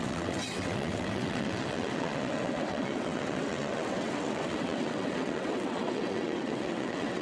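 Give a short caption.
Norfolk Southern freight train's double-stack intermodal cars and a covered hopper rolling past close by: a steady, loud rumble of steel wheels on rail, with a few sharp clicks.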